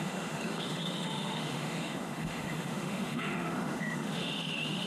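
Steady hum of distant automobile traffic, with birds trilling twice: a quick run of high notes about a second in, and another near the end.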